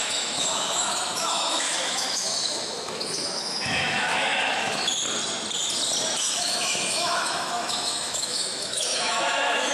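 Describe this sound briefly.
Basketball game in a gymnasium: a ball bouncing on the court, shoes squeaking and players and spectators shouting, echoing in the hall.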